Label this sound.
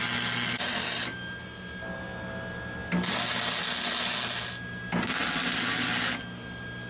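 welder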